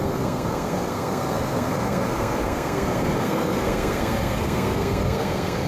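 Steady wind rumbling on the camera microphone, mixed with the wash of breaking surf.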